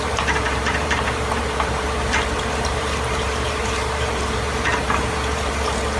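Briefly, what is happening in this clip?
Wooden spatula stirring soy-sauce-based sauce liquid in a metal pot, the liquid sloshing, with scattered light knocks of the spatula against the pot. A steady hiss and hum run underneath.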